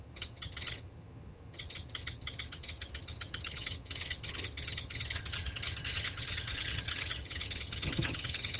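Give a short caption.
Small battery-powered robot fish toys, still wet and so still switched on, running out of the water with a fast mechanical clicking from their tail motors.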